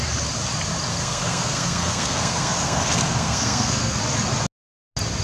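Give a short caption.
Steady outdoor background noise.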